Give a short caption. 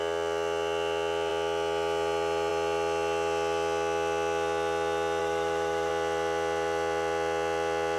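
Ryobi 18V ONE+ cordless air compressor's motor and pump running with a steady, even drone, switched on automatically because tank pressure fell below about 90 psi, refilling the tank from about 80-85 psi toward its 120 psi cut-out.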